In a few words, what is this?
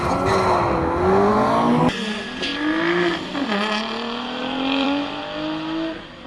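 race car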